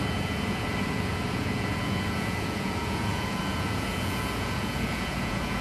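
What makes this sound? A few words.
pump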